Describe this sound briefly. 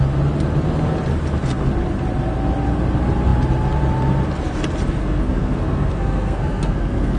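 Car engine and road noise heard from inside the cabin, the engine note rising several times as the car pulls away and accelerates through the gears.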